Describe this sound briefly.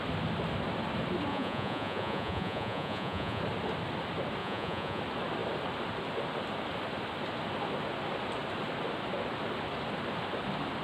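Rain falling steadily, a dense even hiss of water on plants and paving.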